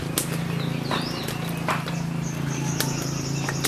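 Rural outdoor ambience by a wood cooking fire. Scattered sharp crackles from the fire sit over a low steady hum. A bird chirps about a second in, and a high, pulsing buzz joins about halfway through.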